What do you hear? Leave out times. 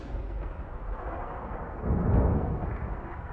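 Battle sounds of artillery explosions and gunfire.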